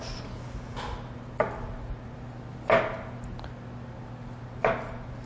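Chef's knife cutting broccoli florets on a plastic cutting board: about five separate cuts, each a sharp knock of the blade on the board, the loudest about three seconds in.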